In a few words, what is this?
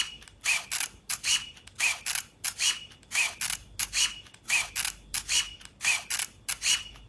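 camera shutter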